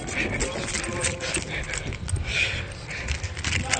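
Rattling and jingling with quick footfalls from someone running with a handheld camera, a dense run of short clicks.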